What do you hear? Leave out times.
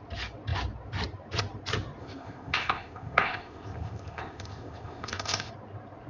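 A small brush scrubbing dust off a laptop's cooling fan and motherboard.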